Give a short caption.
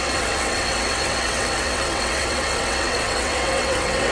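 Electric rotary polisher spinning a cloth buffing wheel against aluminum.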